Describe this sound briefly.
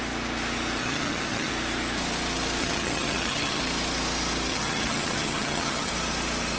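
A Woodland Mills HM130MAX portable bandsaw sawmill's gas engine runs steadily under load as the band blade cuts lengthwise through a white pine log.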